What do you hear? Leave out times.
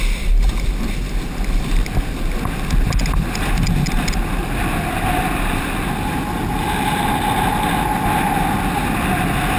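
Wind rushing over the camera's microphone during a paraglider's winch-towed launch and climb.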